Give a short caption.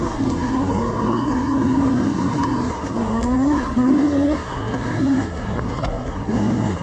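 300cc two-stroke dirt bike engine revving up and down over and over as the bike is ridden along a trail.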